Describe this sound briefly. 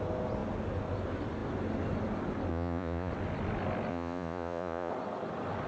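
Distant single-turbine light helicopter in flight: a steady drone of rotor and engine.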